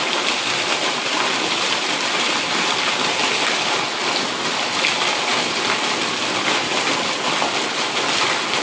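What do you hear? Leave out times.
Heavy monsoon rain pouring down steadily, with a stream of runoff spilling off the roof edge.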